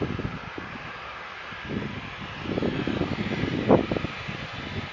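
Boeing 737-800's CFM56 jet engines running at taxi power as the airliner rolls slowly along the taxiway, a steady whine and hiss. Wind buffets the microphone in uneven low gusts, the strongest about four seconds in.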